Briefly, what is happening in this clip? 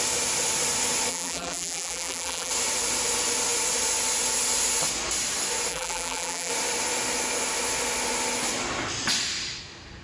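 Compressed-air spray guns of an automatic door-painting machine hissing steadily as they spray, over a faint steady machine hum.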